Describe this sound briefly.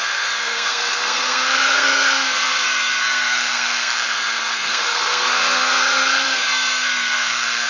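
Suzuki GSX-R 750 K8's inline-four engine at high revs, heard onboard over steady wind rush: it accelerates through three quick upshifts.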